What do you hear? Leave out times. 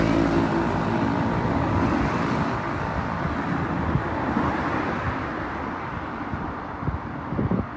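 Road traffic passing.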